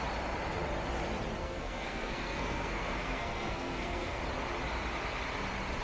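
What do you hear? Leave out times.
City avenue traffic on a wet street: cars, trucks and buses passing in a steady wash of engine and tyre noise, with a few vehicles swelling up and fading as they go by.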